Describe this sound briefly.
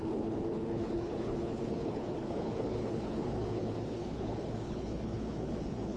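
JR E233- and E231-series electric commuter trains moving along the platform: a steady rumble of wheels on rails.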